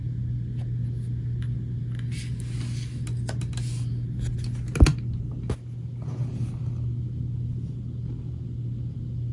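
Hands opening blind-box toy packaging: rustling and scattered small clicks and snaps, the sharpest about five seconds in, over a steady low hum.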